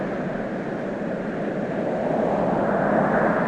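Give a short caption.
Ocean surf.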